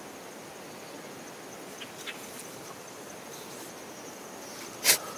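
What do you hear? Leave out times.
Insects trilling steadily in a field, one high pulsing note that never stops, over a faint outdoor hiss.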